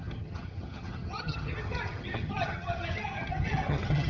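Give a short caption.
Paintball players' voices calling across the field.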